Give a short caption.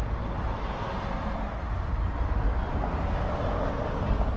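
Steady low vehicle rumble.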